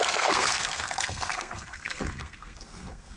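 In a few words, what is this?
fish splash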